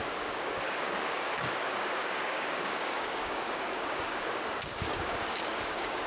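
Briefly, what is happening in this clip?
Steady rushing of running water, with a few sharp wooden knocks as a long wooden pole is set into a tree fork.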